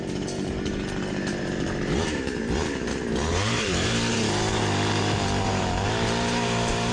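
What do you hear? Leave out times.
Chainsaw engine running loud.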